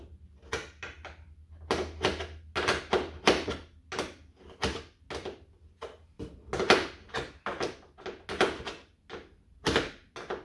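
A hand ratchet with a 10 mm socket clicking in quick, irregular runs as the nut holding a car door's window regulator is turned down by hand.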